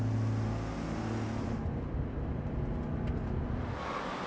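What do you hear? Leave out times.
Road traffic: cars passing.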